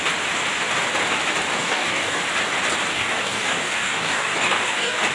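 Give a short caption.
Steady rain from a tropical storm falling in an even hiss, with a few sharper drops landing close by.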